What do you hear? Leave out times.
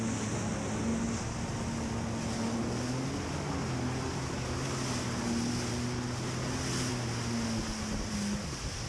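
Jet ski engine running under way, its pitch shifting up and down a few times with the throttle, over rushing water spray and wind buffeting the microphone.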